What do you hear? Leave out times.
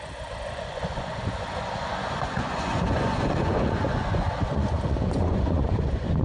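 Tram approaching and passing close by: a rising hum with a steady motor whine.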